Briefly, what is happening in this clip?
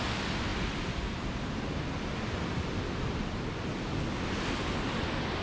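Burney Falls waterfall plunging into its pool: a loud, steady rush of falling water.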